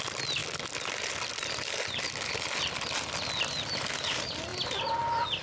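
Plastic instant-noodle packet crinkling as it is handled, densest in the first three seconds or so, with short falling bird chirps repeating in the background.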